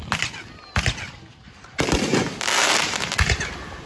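Fireworks going off: about five sharp bangs spread over a few seconds, with a stretch of crackling a little past the middle.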